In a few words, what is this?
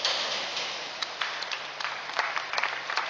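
splash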